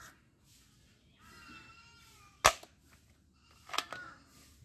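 Spring-loaded plastic toy rifle firing: one sharp, loud snap about two-thirds of the way through, then a lighter click about four seconds in as the gun is cocked again. A crow caws twice in the background.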